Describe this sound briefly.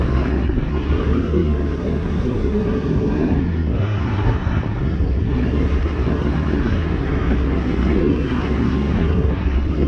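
Yamaha Ténéré 700 parallel-twin engine running under load on a dirt climb, its revs rising and falling with the throttle, with a few brief knocks from the bike over the rough track.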